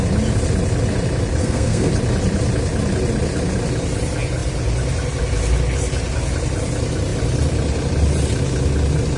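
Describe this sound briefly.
Mercedes-Benz O530 Citaro city bus heard from inside the passenger cabin.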